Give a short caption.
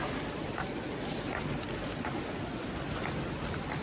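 Steady rhythmic knocking.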